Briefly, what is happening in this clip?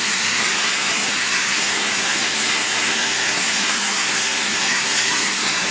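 Vegetable processing line running: a steady rushing noise of air blowers and of water churning in the bubble washer, with a thin steady high whine.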